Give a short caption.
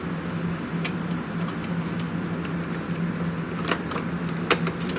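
Small, sharp clicks of plastic and metal parts being handled by hand inside an opened Epson L3110 inkjet printer, about five of them scattered through.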